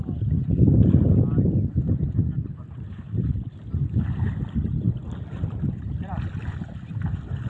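Wind rumbling on the microphone, heaviest about one to two seconds in, mixed with water sloshing as people wade through shallow floodwater.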